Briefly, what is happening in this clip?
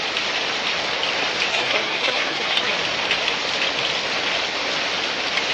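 Steady rain falling.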